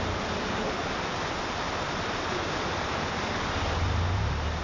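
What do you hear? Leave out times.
Water rushing steadily through the paddles of a canal lock.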